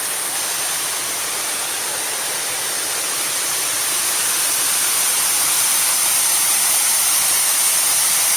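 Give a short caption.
Steady rush of water from a small waterfall in an irrigation canal.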